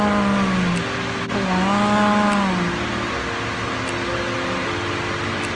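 A woman's voice humming two drawn-out wordless notes, each about a second long, that rise and then fall in pitch. After that only faint steady background tones remain.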